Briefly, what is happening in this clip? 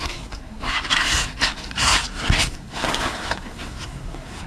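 Hands in nitrile gloves working the cable clamp on a jet pump's pressure-switch wiring: scrapes, rustles and scattered sharp clicks and knocks.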